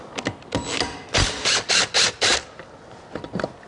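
Metal hand tools and parts clinking and knocking as they are handled on a workbench, with a run of about four loud, sharp clacks about a second in.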